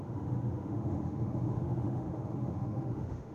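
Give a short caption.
Car interior road and engine noise picked up by a dashcam's built-in microphone while driving at steady speed: a steady low rumble.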